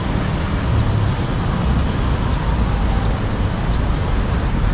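Steady city street ambience, mostly a low rumble of traffic.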